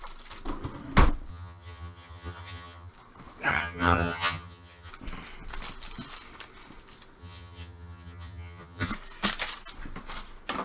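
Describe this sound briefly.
Trading-card box and pack being torn open and the cards handled on a wooden table: intermittent tearing and crinkling rustles with scattered light taps and clicks.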